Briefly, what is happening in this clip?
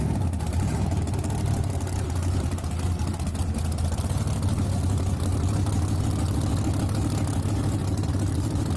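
Fox-body Ford Mustang drag car's engine running loud and steady at the starting line.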